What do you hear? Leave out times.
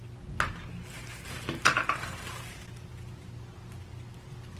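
Plastic deli-container lid being pried off and handled.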